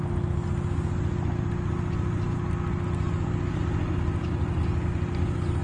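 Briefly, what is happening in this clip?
A steady low motor-like drone with a constant hum, unchanging throughout.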